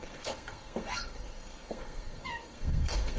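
An interior wooden door creaking on its hinges, with a few sharp knocks and short squeaks, then a louder low thud about two and a half seconds in.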